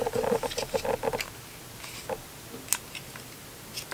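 Small items being handled from a camera box: a brief pitched sound in the first second and a half, then a few light, scattered clicks and taps.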